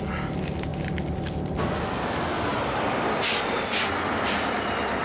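Bus engine running steadily, then, about one and a half seconds in, the louder rushing sound of the bus on the road, with three short air-brake hisses about three and a half to four and a half seconds in as it comes to a stop.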